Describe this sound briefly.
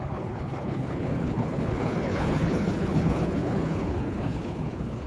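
Motor vehicle engine running with a steady low hum.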